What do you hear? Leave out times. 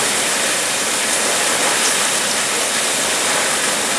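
AEG 50750 dishwasher running its wash program: water spraying and splashing inside the tub as a steady hiss.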